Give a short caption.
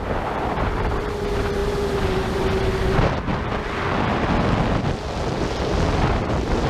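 FPV quadcopter's electric motors and propellers humming with a steady tone, buried under heavy wind rush on the onboard camera's microphone.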